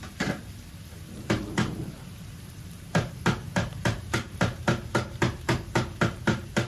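Knife chopping green chillies on a cutting board: a few separate knocks, then from about halfway through a steady run of sharp knife strikes, about four a second.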